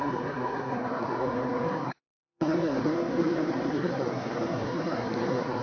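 Steady background machinery hum over a noise bed, with a few constant tones, cut by a brief dropout to dead silence a little over one and a half seconds in.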